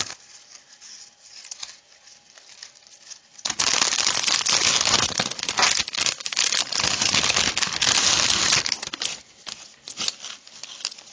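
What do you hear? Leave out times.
Plastic packaging and paper crinkling, rubbing and tearing as craft supplies are unwrapped close to the microphone.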